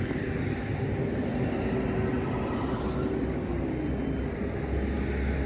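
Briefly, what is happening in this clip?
Wind buffeting the microphone in a steady low rumble.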